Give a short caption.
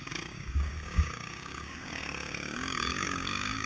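Two-stroke engine of a KTM 150 SX motocross bike running at low speed.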